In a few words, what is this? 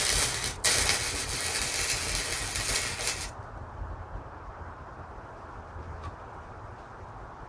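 spray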